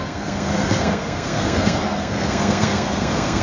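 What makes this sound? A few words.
bag making machine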